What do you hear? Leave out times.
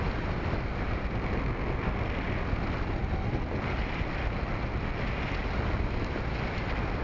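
Wind rushing over a Bixler 2 RC foam plane's onboard camera as it flies low.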